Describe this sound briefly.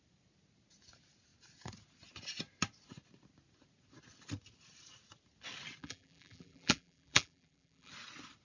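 Paper CD booklet rustling and sliding as it is put back into a plastic jewel case, with scrapes and sharp plastic clicks as the case is handled and shut.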